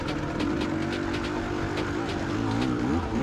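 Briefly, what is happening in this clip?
Dirt bike engines revving up and down as the bikes ride through a flooded trail.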